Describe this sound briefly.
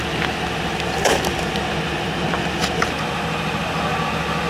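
A vehicle engine idling steadily.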